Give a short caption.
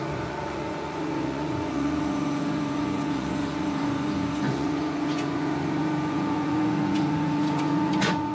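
Paper plate making press running.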